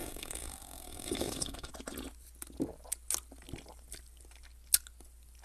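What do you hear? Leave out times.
Close-miked sipping of fizzy soda from a cup.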